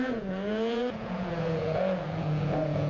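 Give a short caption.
Rally cars driven hard on a tarmac stage, one after another. Each engine revs up and drops sharply through gear changes and lifts, again and again.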